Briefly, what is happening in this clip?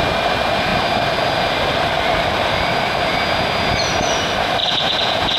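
Steady rushing outdoor noise, wind and distant surf on a beach.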